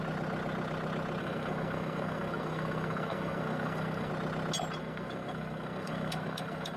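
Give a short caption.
Kubota M6040SU tractor's diesel engine idling steadily.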